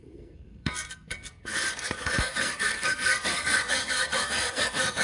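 Hand-held stainless steel wire brush scrubbing a fresh aluminum weld in quick back-and-forth strokes, several a second, cleaning the bead. A few light knocks come first, then the brushing starts about a second in and stops sharply a little before the end.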